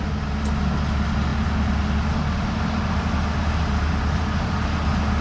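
Hyundai R210 hydraulic excavator's diesel engine running steadily as the machine works its boom and arm, with one sharp knock right at the start.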